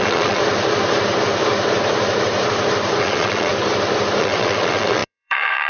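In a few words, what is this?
jet engine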